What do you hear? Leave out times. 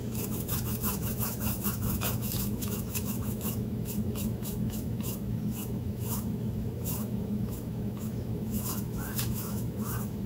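Paintbrush brushing thinned acrylic paint onto textured canvas: faint, quick scratchy strokes, repeated over and over, above a low, steady hum.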